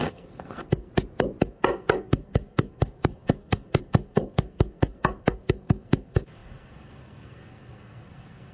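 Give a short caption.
A large kitchen knife chopping a heap of fresh green herb leaves on a wooden cutting board.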